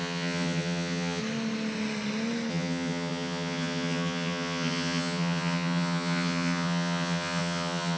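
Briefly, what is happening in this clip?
Modified Ford pulling tractor's engine running hard under load as it drags the weight sled.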